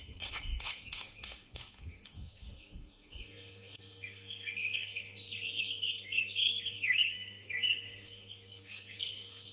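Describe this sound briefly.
A vegetable peeler scraping the skin off a raw potato in quick, repeated strokes, over a low steady hum.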